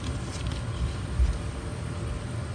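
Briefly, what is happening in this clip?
Fingers pressing and rubbing a sticker onto a paper planner page, giving a few faint taps and scratchy paper sounds over a steady low rumble.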